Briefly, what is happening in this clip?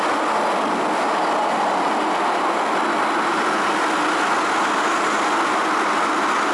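MTR M-Train electric metro train running at speed through a tunnel, heard from inside the car: a steady, loud roar of wheels on rail.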